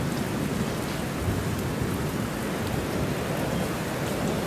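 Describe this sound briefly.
Steady rushing noise, a low rumble with a hiss above it, that stays even throughout.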